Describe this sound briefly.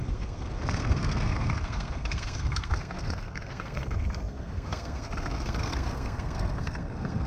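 Wind buffeting the action camera's microphone while a YT Tues downhill mountain bike rolls fast over a rough dirt trail: a steady rumble of tyres and frame with frequent small rattles and knocks.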